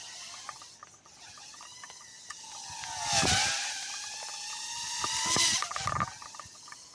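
Baby Ape micro FPV quadcopter's motors whining, the pitch rising and falling with throttle as it flies past. It is loudest about halfway through, where the whine sweeps down in pitch as it passes close, and swells again near the end.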